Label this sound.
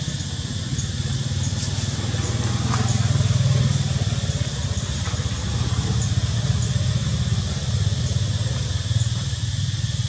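vehicle engine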